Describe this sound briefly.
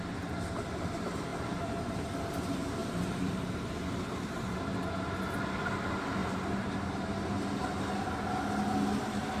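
A train running through the station.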